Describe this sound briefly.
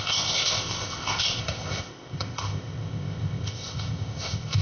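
Scattered light clicks and clatter.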